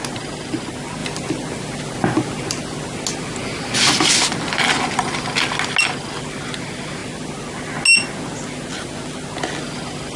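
FNIRSI LCR-P1 component tester beeping as its buttons are pressed: a short beep about five and a half seconds in and a louder, slightly longer beep about two seconds later. Earlier, faint rustling and small clicks come from the test leads and the tester being handled.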